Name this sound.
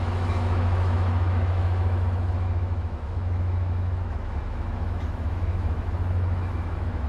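train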